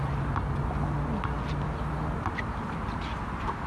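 A basketball bouncing on an outdoor asphalt court, three or four sharp knocks about a second apart, over a steady low engine hum that stops a little after two seconds in.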